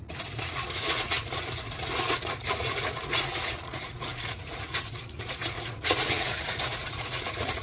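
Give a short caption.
A pre-cut pop-up aluminium foil sheet crinkling and crackling as it is pressed into an air fryer pan and its edges are smoothed down.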